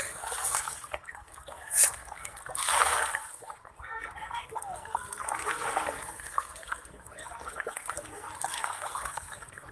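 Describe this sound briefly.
A mass of tilapia splashing at the water surface as they feed, making a constant irregular patter of small splashes.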